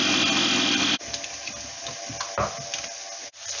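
Sunbeam electric can opener's motor running steadily as it cuts round a tin lid, stopping suddenly about a second in. A few light clicks and a knock follow.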